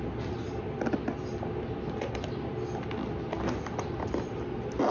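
Light taps and clicks of a leather handbag being handled. About four and a half seconds in, a metal zipper is drawn shut with a short zipping sound: the zipper of a red epi leather Louis Vuitton Alma BB.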